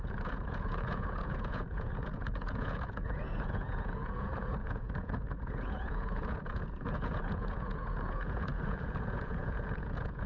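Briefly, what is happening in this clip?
Radio-controlled monster truck driving over dry grass and dirt, heard from a camera mounted on it: a steady rumble of motor, gears and tyres.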